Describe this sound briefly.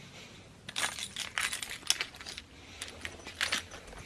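A bunch of keys on a ring with a car key fob, jingling and clinking as it is picked up off a carpet.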